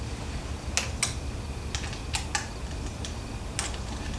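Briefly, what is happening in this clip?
Scattered light clicks and ticks, about eight, at irregular intervals over a low steady hum.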